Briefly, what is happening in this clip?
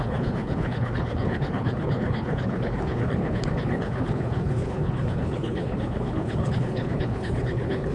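A dog panting quickly and steadily.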